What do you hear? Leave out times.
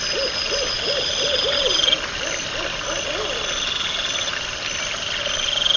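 Repeated calls of night animals over a steady hiss.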